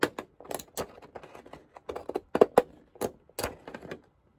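Decorative edging scissors with zigzag and scalloped blades snipping repeatedly through a paper card: a quick, irregular run of crisp snipping clicks.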